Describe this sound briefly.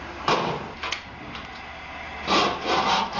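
Large aluminium stock pots clanking and knocking against each other and the metal range as they are handled, a dozen or so irregular clatters over a steady kitchen hum.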